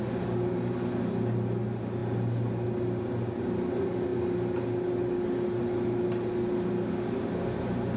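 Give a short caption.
Vintage Cooper-Bessemer natural-gas engine compressor running without firing, turned over by an electric motor to show its mechanical motion: a steady mechanical hum with a held droning tone.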